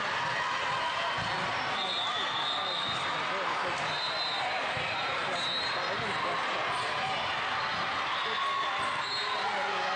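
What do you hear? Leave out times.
Busy sports-hall din: many voices talking and calling over one another, with balls bouncing and being struck and brief high-pitched chirps scattered throughout, all echoing in a large hall.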